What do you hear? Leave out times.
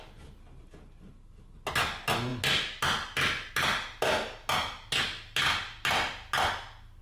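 Polished body hammer striking a car fender's body line on a dolly held against the back of the panel.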